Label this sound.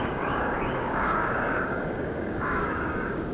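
crow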